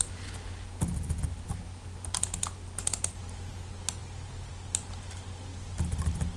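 Scattered clicks of a computer mouse and keyboard, single ones and short quick runs, busiest near the end, over a low steady hum.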